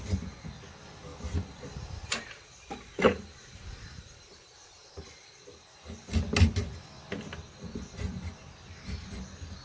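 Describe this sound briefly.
Skin of firm green ambarella being shaved off against a fixed curved iron blade: a rapid, irregular run of small crisp scraping and slicing clicks.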